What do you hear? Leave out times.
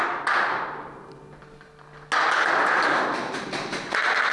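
Paintball gunfire ringing inside a steel shipping container.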